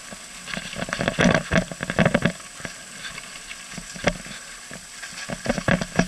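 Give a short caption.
Mountain bike clattering down a rough dirt trail.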